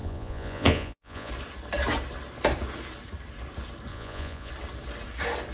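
Chili-soy manchurian sauce with peppers and onions sizzling faintly in a nonstick wok while a spatula stirs it, with a few soft spatula knocks against the pan.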